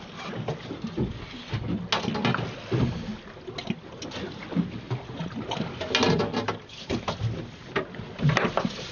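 Water slapping against a small fishing boat's hull, with a low rumble of wind on the microphone and irregular sharp knocks against the boat.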